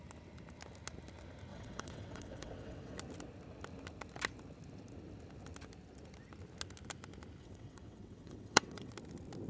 Buryanek State Recreation Area - Camp Fire
Recording of a camp fire at the campground in the Burynanek State Recreation area.